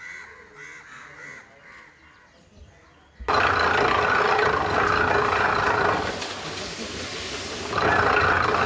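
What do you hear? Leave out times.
Geared clay-processing machine running steadily.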